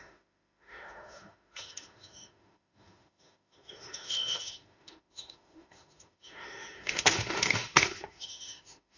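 Scattered light metallic clinks and handling knocks as the removed chainsaw cylinder and other engine parts are picked up and turned over on the bench, with a louder stretch of handling noise about seven seconds in.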